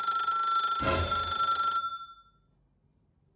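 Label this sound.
phone ringtone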